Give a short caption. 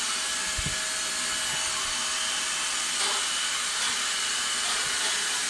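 Roborock S55 robot vacuum running.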